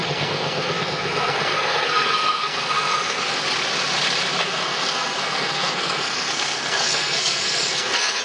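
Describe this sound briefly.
GE diesel-electric freight locomotives, a class 33 (U20C) leading two class 35s (U15C), running past close by.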